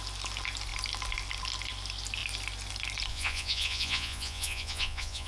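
Hot butter sizzling and crackling in a frying pan, with many small irregular pops, while a spatula scrapes cooked mushrooms and spinach out of the pan.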